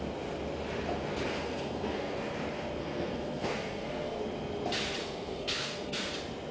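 Interior running noise of an SMRT C151 metro train travelling on the track: a steady rumble, with several short hisses in the second half.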